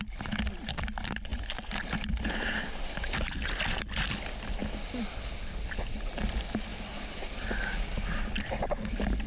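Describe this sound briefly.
Seawater rushing and splashing around a surfboard as a surfer paddles into and rides a breaking wave.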